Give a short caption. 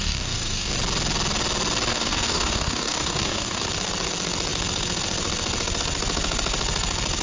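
Laser engraver marking a copper coin.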